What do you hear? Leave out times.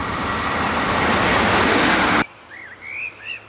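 Siemens Vectron electric locomotive in ELL livery approaching and passing close by on the main line.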